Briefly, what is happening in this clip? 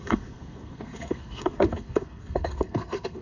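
Handling noises of a small air compressor and its wiring being fitted into a motorbike's plastic under-seat compartment: irregular clicks, knocks and scrapes of plastic.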